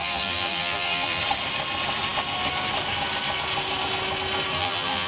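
Large circular saw bench, belt-driven from a steam traction engine, cutting lengthwise through a log. The blade and drive run steadily, and a lower steady note comes in about three and a half seconds in.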